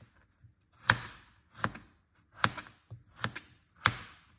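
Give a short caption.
Chef's knife peeling and cutting a piece of fresh ginger on a plastic cutting board.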